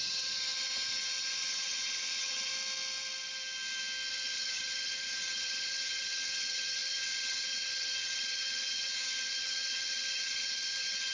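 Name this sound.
rotary tool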